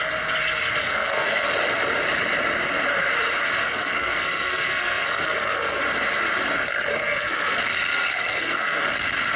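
Steady rushing roar of a giant ocean wave surging over a ship, from a disaster film's soundtrack heard through a TV speaker.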